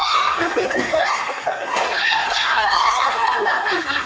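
A group of people laughing and shrieking loudly, with one short sharp smack about two seconds in.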